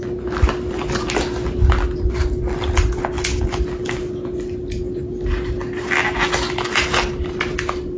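Plastic packaging being handled and pulled at by hand, with irregular crinkles and sharp clicks and a sharp click in the middle. A faint steady hum runs underneath.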